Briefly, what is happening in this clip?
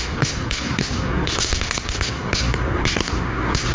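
A Knatterpeitsche (crackling whip), a Röder Kids Edition children's firework, going off on asphalt.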